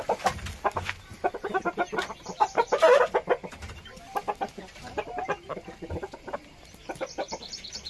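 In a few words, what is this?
chicken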